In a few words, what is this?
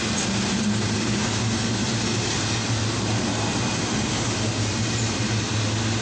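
freight train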